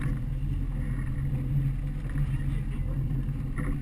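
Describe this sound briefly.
Twin Suzuki outboard motors running steadily under way, a continuous low rumble mixed with the wash of the boat's wake.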